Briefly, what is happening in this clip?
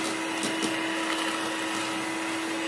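Electric hand mixer running steadily at one speed with a constant hum, its wire beaters whisking thick cake batter in a stainless steel bowl, with a few sharp clicks along the way.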